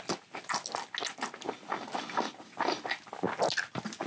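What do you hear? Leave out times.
Close-miked eating.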